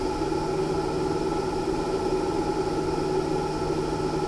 CPU Motor 1
Recorder with Korg contact just like previous reording, but from a different perspective and placing on the CPU.
cm300, korg